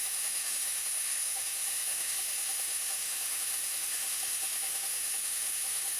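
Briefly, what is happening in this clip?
Large vertical band sawmill running as a log on the carriage is fed through the blade: a loud, steady, high-pitched hiss with a steady mid tone underneath, unchanging throughout.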